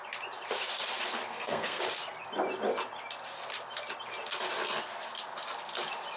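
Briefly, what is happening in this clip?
A cardboard box being handled and its packing tape picked at and peeled: scattered rustling, scraping and tearing noises.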